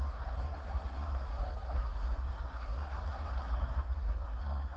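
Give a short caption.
Steady road noise inside a moving car: a constant low rumble with tyre hiss on the pavement, unchanging throughout.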